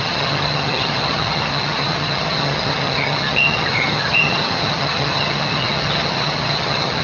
水上巷, 桃米里, Nantou County - Standing on the bridge
Early morning, Bird sounds, Insect sounds, Stream gathering place, Chicken sounds
Zoom H2n MS+XY
Puli Township, 水上巷